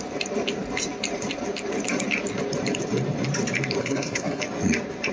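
A cat licking and eating soft treat paste from a hand: a run of small, irregular wet clicks.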